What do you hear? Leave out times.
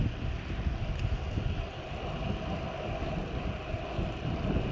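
Wind buffeting the microphone of a camera riding on a moving road bike, a steady low rumble, with tyre and road noise underneath and a few short knocks from bumps in the road.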